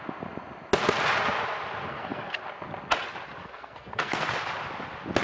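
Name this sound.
fireworks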